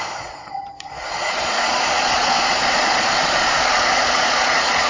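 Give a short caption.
Small electric blower run to dry a fresh layer of paint.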